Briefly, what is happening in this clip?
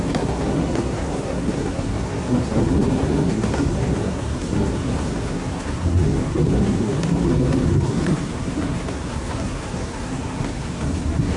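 Thunderstorm.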